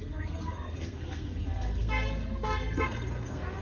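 A car horn toots twice in quick succession, about two seconds in, over a low vehicle rumble.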